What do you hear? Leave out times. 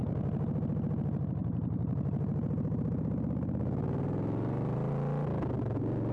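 2004 Big Dog Ridgeback chopper's 1750 cc V-twin engine, heard from the saddle, loping at low revs with distinct firing pulses.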